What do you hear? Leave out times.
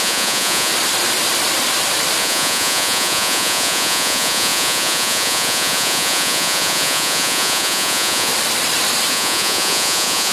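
Waterfall pouring over rock into a pool: a steady rush of falling water.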